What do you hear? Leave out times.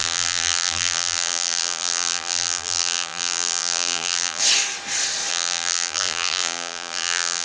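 A hand rubbing a sheet of paper laid over a gel printing plate, burnishing it down to pull a monoprint.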